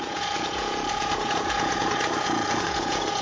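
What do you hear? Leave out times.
Small two-stroke outboard motor running steadily in a test bucket of water on fresh fuel, with a steady high note over its fast firing; its cooling water pump is giving plenty of pressure.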